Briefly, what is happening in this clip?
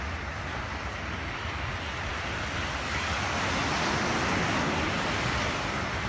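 Lake Michigan surf breaking on a sandy shore.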